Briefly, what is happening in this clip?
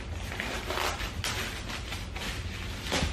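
Clear plastic wrap crinkling and crackling as it is peeled off a thin board, in scattered rustles with a few sharper crackles.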